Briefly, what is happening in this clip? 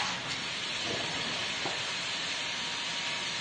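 Hot air welding machine running on PVC fabric: a steady rushing hiss of the hot air blower.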